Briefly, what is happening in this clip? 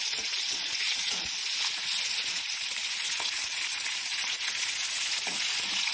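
Onions, green chillies and garlic sizzling steadily in hot oil in a kadai, with light scrapes of a metal slotted spatula stirring them.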